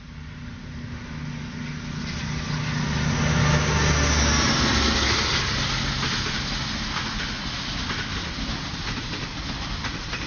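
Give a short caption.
A diesel-hauled container freight train passing close by.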